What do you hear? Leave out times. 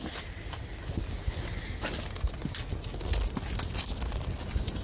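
Handling noise from a hand-held phone camera being moved around: scattered soft knocks, thumps and rustles over a low rumble, with a faint steady high-pitched tone throughout.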